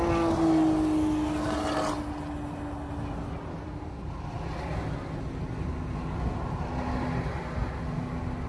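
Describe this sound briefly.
Cars at highway speed: a steady low rumble of road and wind noise, with a car engine's note rising and falling several times as it accelerates and eases off.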